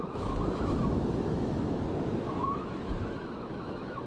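Ocean surf breaking and washing up a sandy beach, swelling about half a second in and slowly easing off, with wind on the microphone.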